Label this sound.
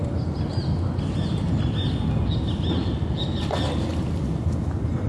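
bird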